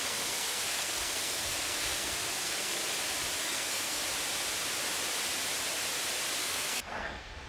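Falls of Foyers waterfall plunging into its gorge pool: a steady, even rush of falling water. It cuts off abruptly about a second before the end, leaving a much fainter hiss.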